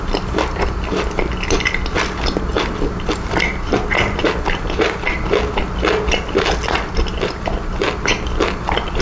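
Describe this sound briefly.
Close-miked chewing of a mouthful of seaweed soup's seaweed.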